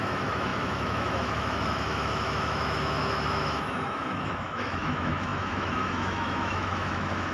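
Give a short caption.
Steady cabin noise of a bus driving on a wet road: the engine running and the tyres hissing on the wet surface.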